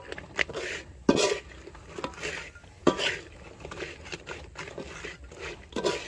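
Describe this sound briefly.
Metal spatula scraping and knocking against a wok while stir-frying banana slices, in quick irregular strokes.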